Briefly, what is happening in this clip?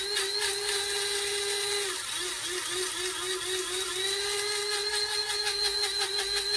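Electric blade coffee grinder running, grinding roasted dandelion root and burdock root: a steady high motor whine with hard pieces rattling against the blade and cup, the rattle thinning out as the roots break down to powder.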